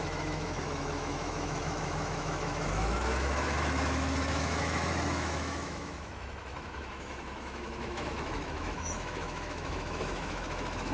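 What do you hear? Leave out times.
Iveco side-loader garbage truck's diesel engine running as the truck moves.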